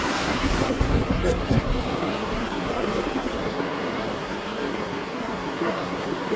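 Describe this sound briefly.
Fast river rapids rushing over a rocky bed in a steady wash of water noise.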